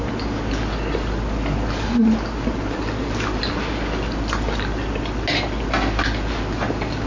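Close-miked chewing of saucy pancit palabok noodles, soft wet mouth sounds, with a brief hummed sound about one and a half seconds in and a few light clicks in the second half.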